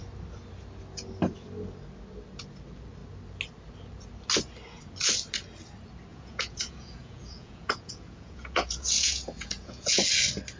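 Masking tape being peeled slowly off a painted cap brim and crinkling in the hand: scattered clicks and short crackling, rustling bursts, the loudest about five seconds in and again around nine and a half seconds in.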